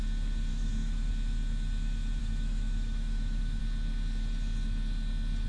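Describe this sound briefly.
Steady low electrical hum, with fainter thin steady tones higher up; no distinct eating or gnawing sounds stand out.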